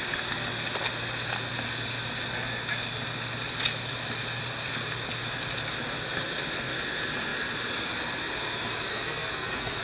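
Steady hum of a boat's engine idling at the dock, with wind rumbling on the microphone.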